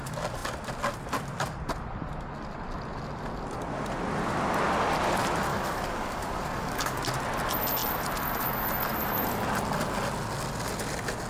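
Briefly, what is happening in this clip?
Longboard wheels rolling on a concrete sidewalk: a steady rumble with frequent sharp clicks as the wheels cross the pavement seams, swelling louder a few times.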